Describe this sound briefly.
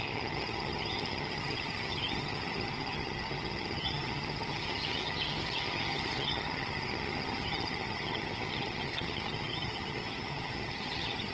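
Outdoor ambience at a water hole.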